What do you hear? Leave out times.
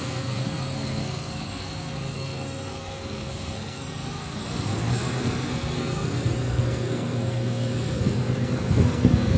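Walkera V450D03 electric RC helicopter flying in gusty wind: a steady whine from its motor and rotors.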